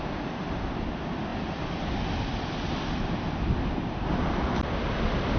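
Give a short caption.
Ocean waves and surf with wind buffeting the microphone, a steady rushing noise.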